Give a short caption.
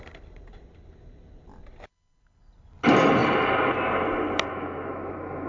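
Airsoft Desert Eagle pistol firing BBs at a thick glass cup: about ten sharp cracks and clinks spread out, some with a short glassy ring.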